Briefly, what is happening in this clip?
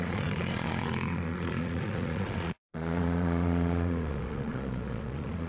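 Engine of the vehicle being ridden in, heard from inside, running under load as it drives along a road; its pitch rises as it accelerates and drops back at each gear change, several times over.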